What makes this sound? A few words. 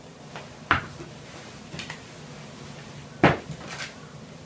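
dishes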